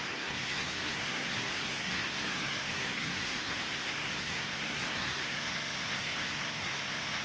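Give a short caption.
Waterfall rushing down a rock face and spilling over a stone wall: a steady, unbroken noise of falling water.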